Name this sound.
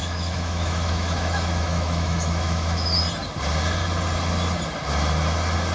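diesel engine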